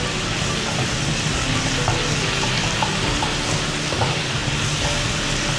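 Broccoli, cauliflower, carrot and tofu sizzling as they stir-fry in a frying pan, with a steady hiss throughout. A few light clicks of the spatula against the pan sound as the food is stirred.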